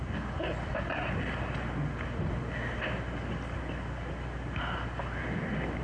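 A steady low rumble and noise haze, with scattered small knocks and faint murmuring voices.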